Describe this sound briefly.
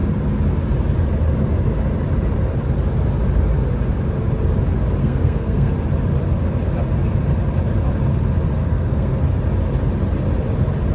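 Steady low rumble of a moving car's engine and road noise heard from inside the cabin.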